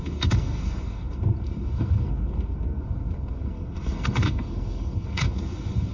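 Steady low engine and road rumble heard inside a car's cabin, with a few short sharp clicks: one about half a second in, a couple around four and a half seconds, and a louder one near the end.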